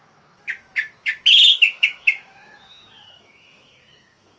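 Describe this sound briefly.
Orange-headed thrush singing.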